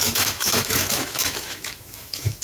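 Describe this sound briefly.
A thin clear plastic bag crinkling as hands rummage in it and hard plastic model-kit parts click against each other.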